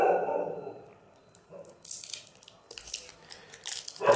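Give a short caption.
Crinkling of the plastic wrapper on an M-seal epoxy putty stick as it is peeled open by hand. Two louder sounds stand out.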